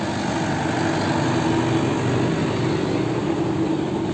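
Engine of a trackless tourist road train running as it drives slowly past, swelling about midway and easing off near the end.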